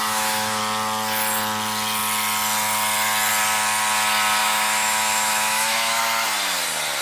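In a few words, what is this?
sawmill engine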